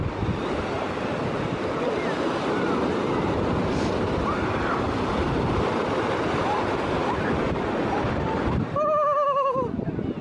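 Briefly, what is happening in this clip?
Small waves breaking and washing up a sandy beach, a steady rush of surf with wind buffeting the microphone.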